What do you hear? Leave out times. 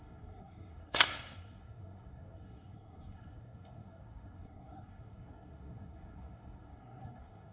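Umarex Glock 17 Gen3 CO2 blowback BB pistol firing four single shots at an uneven pace.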